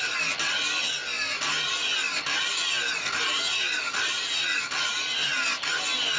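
Angle grinder with an abrasive disc grinding the bevel of a steel sword blade. It is a continuous high grinding whine whose pitch repeatedly dips and rises as the disc is worked along the edge.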